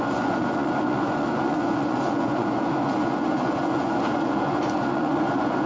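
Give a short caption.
Steady drone of a Boeing 767-336ER's Rolls-Royce RB211 turbofan engines and rushing airflow, heard inside the cabin in flight, with a steady high hum running through it. A few faint ticks sound over it.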